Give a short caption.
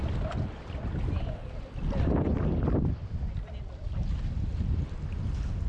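Wind buffeting the microphone, with water sloshing and splashing around a landing net held in shallow bay water, and a few short splashes along the way.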